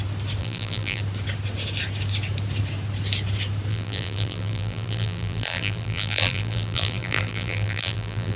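A small cardboard soap box being opened by hand: faint paper rustling, then a few sharp clicks and snaps in the second half as the flap is worked open, over a steady low hum.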